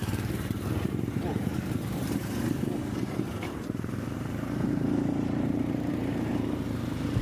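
Motorcycle engine running while under way, with low rumble from wind and clothing brushing the microphone. About four and a half seconds in, the engine note becomes louder and steadier.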